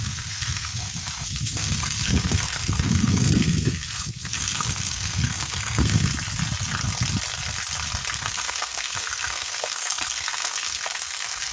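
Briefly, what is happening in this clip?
Water spraying steadily from a hose pipe in a hissing stream that splashes down.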